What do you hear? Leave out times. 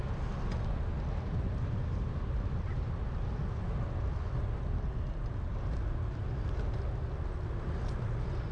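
Steady wind rumble on the microphone of a moving bike-mounted action camera, heaviest in the low end, with a few faint short high chirps or clicks now and then.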